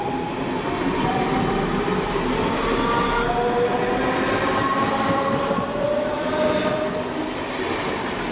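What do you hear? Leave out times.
DB Regio electric multiple unit pulling away from the platform.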